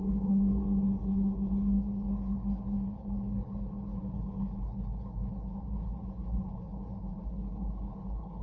Rytmečio g., Karkiškės, Lithuania - Water tower support cable
Dual contact microphone recording of a long water tower support cable. Wind, ambience and occasional traffic sounds are droning and reverberating along the cable.